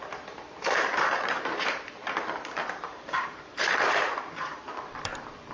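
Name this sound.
cat toy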